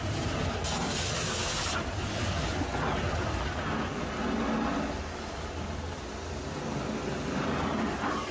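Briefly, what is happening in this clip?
Carpet extraction wand running with steady suction.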